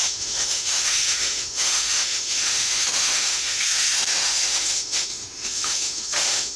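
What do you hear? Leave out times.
Leafy birch branches rustling and crackling as they are handled and gathered into bundles for bath besoms.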